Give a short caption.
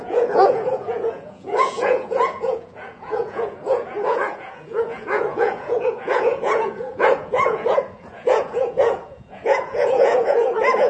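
Several dogs barking, with some yips.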